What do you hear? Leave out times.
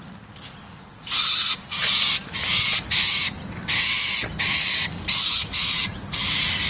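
Injured rainbow lorikeet on the ground squawking in alarm at a dog close by: a harsh screech.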